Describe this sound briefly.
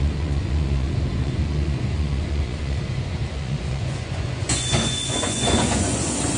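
Commuter electric train heard from inside the carriage.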